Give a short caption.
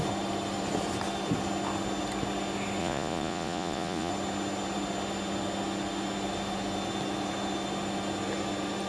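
A steady hum holding several fixed tones.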